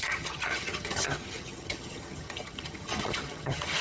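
Sharp clicks and taps of a plastic CD jewel case and album packaging being handled on a table: three clicks within the first second and a half, then quieter handling, then a few more clicks near the end.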